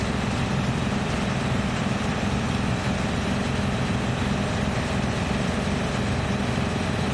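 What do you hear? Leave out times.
GX2113 wood chipper, driven by a large electric motor, running and chipping wood, with a working excavator's engine alongside: a steady, loud mechanical din.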